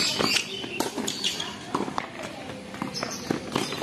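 Tennis rally on a hard court: sharp knocks of the ball off the rackets and the court surface, coming irregularly several times a second, mixed with the players' footsteps.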